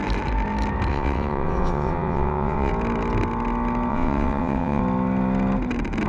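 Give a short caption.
Four-cylinder hot-hatch engine pulling hard on a race circuit, heard from inside the cabin.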